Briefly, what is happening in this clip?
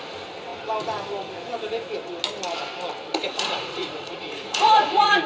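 Speech: a coach talking close up to a badminton player, with a few sharp clicks.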